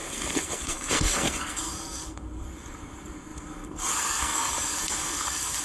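Sleeping pad being unrolled and handled on dry leaves: fabric rustling with scattered crackles and a sharp knock about a second in. After a brief lull, a steady hiss for about two seconds near the end.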